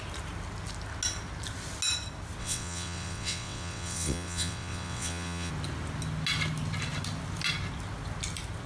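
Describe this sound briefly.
Forks and spoons clinking and clicking against plates and bowls, a dozen or so sharp separate clinks scattered through, over a steady low hum.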